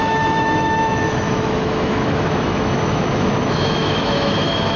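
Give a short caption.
E4 series double-decker Shinkansen standing at the platform, its equipment running with a steady whir.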